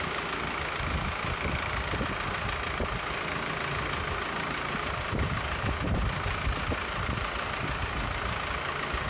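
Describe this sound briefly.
BULL HD96 backhoe loader's diesel engine idling steadily.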